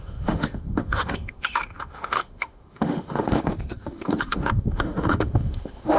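Irregular metallic clinks and clanks as a furnace burner gas manifold and a new gas valve are handled and turned with a wrench, the valve being threaded onto the manifold.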